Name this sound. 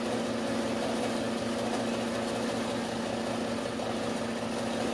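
power tool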